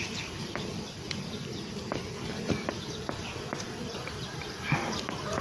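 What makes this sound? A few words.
chicken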